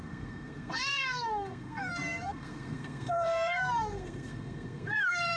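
Pet cats meowing inside a moving car: four drawn-out meows, the last one the loudest, over the steady low road rumble of the car. The cats hate riding in the car.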